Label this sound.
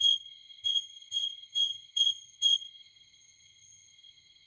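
cricket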